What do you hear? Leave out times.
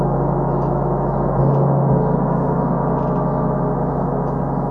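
Handmade 43-inch bronze gong played with a felt-headed mallet, ringing in a deep, sustained wash of many overlapping tones.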